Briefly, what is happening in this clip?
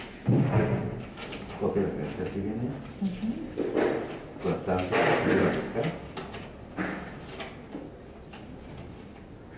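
A manila paper envelope being opened and the papers inside handled: irregular paper rustling, crinkling and tearing sounds with sharper snaps now and then.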